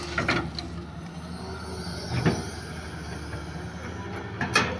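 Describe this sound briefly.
Hitachi 200 excavator's diesel engine running under hydraulic load.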